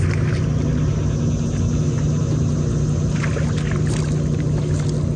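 Steady low engine hum of a distant ship across the river, with a few faint clicks.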